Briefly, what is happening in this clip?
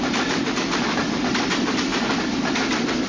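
Broad-gauge passenger coaches of a train rolling past, wheels clattering over the rail joints in a steady clickety-clack.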